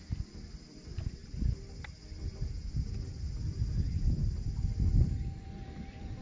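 Cicadas buzzing steadily in a high-pitched chorus that cuts off suddenly about five and a half seconds in, under an irregular low rumbling on the microphone.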